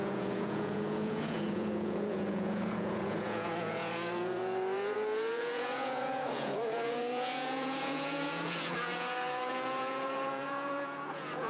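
Ford Cosworth DFY V8 of a 1983 Williams FW08C Formula One car accelerating hard, its pitch climbing through the gears with upshifts about six and a half, eight and a half and eleven seconds in. A vintage GT car's engine runs with it.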